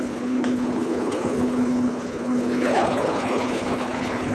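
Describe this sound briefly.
Canister vacuum cleaner running steadily as its floor head is pushed over rugs and laminate flooring, a steady motor hum with a few light knocks of the head against edges.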